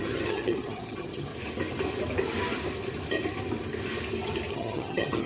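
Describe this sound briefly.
Potato and bottle-gourd pieces frying with a steady sizzle in a metal pot.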